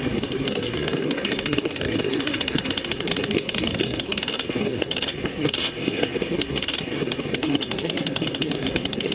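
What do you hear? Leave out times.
Several vintage two-stroke motocross bikes, a 1981 Husqvarna 430 among them, running at idle on the starting line, with a short rev late on.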